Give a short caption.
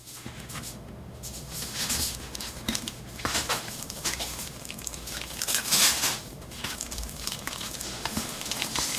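Chopsticks mixing jjajangmyeon noodles through thick black bean sauce in a disposable paper bowl: irregular wet, sticky squelches and clicks of sauce-coated noodles being turned over.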